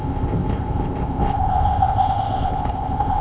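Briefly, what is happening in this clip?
Car driving at a steady pace: a constant low rumble of engine and road, with a steady whine held over it that wavers only slightly.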